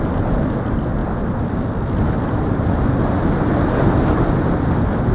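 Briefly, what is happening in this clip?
Airflow rushing over the onboard keychain camera of a Wing Wing Z-84 flying wing in flight.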